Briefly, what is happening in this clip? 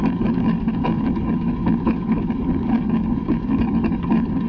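Steady rumbling running noise of LMS Black 5 steam locomotive No. 45407 under way, heard from a microphone on its front buffer beam, with a constant ringing tone above the rumble.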